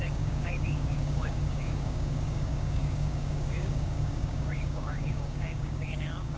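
A steady low rumble, heard as noise on a phone line, with a faint, broken voice speaking through it.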